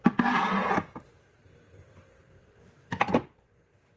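Metal sardine tins being handled on a pantry shelf: a knock as a tin is set down, about half a second of scraping as it slides along the shelf, a light click, then another short double knock near the end.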